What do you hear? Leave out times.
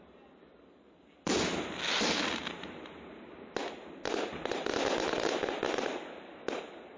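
Aerial firework shells bursting overhead.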